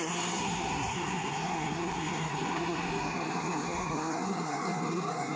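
A train running with a steady mechanical noise that slowly fades.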